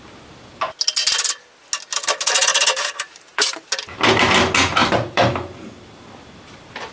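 A socket ratchet clicks in two quick runs as the carburettor's 10mm nuts are undone, then metal parts clatter and knock as the air-cleaner case is handled.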